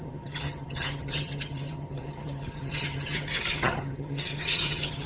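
Kitchen knife cutting a green bell pepper: a series of short, crisp cuts at uneven intervals, with a faint steady low hum behind.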